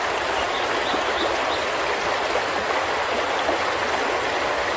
Streams and birdsong, The sound of water streams
Zoom H2n MS+XY